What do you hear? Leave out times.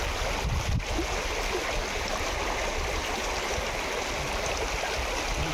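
Shallow stream running steadily over stones.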